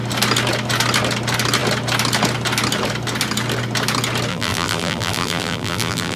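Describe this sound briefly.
American Straight Needle industrial leather sewing machine stitching through boot leather: a fast, even clatter of needle strokes over a steady motor hum.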